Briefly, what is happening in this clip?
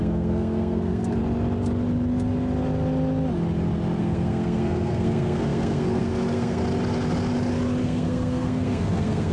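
V8 engines of a Ferrari 458 Italia and a tuned BMW M5 F10 in a roll race. They hold a steady note at cruising speed.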